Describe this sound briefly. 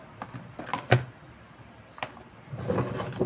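Handling of a plastic rotary fan speed-control switch box on a workbench: scattered clicks and knocks.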